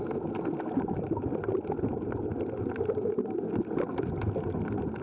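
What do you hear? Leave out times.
Muffled, steady rushing and gurgling of water heard underwater through a camera's housing, with scattered faint clicks.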